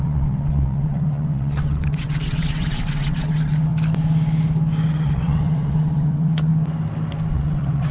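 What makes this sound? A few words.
motor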